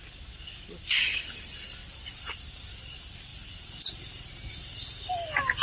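Steady high insect buzzing, with a brief rustling hiss a second in, a single sharp click about three and a half seconds in, then several quick clicks and a short falling squeak near the end as the macaques move about.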